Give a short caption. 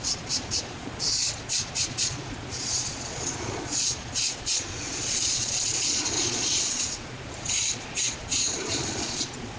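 Safety razor blade scraping through lather and stubble on the neck in short strokes, faint.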